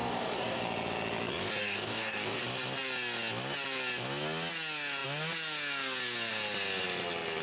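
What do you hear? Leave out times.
A 1987 Homelite Super XL Automatic chainsaw's two-stroke engine is pull-started.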